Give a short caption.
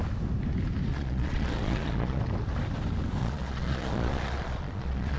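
Wind buffeting the microphone of a fast downhill skier.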